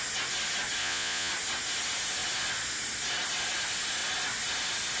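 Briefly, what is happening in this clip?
Electric arc welding on heavy steel: a loud, steady hissing crackle of the arc.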